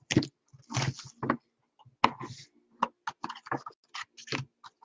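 Trading card box and its packaging being handled and opened: an irregular run of short clicks, taps and crinkles.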